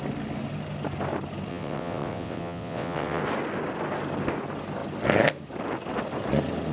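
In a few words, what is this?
car exhaust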